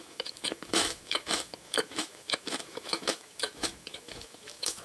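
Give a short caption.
A person chewing a macaron close to the microphone.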